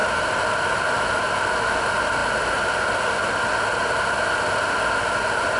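Steady, unchanging hiss with no distinct events: background noise or room tone.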